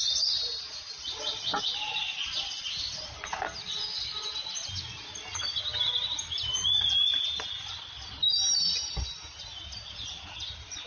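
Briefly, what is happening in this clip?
Several birds chirping and singing, in bursts of quick rising and falling calls. Scattered light clicks and taps from a tin can and cardboard being handled.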